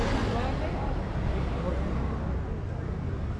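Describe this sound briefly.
A city bus passing close by.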